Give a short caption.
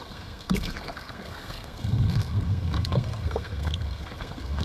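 Canoe being paddled.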